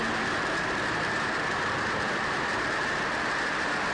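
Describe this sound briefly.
Steady in-flight noise inside the glazed nose of a North American B-25 Mitchell bomber: the drone of its two Wright R-2600 radial engines mixed with the rush of air past the nose.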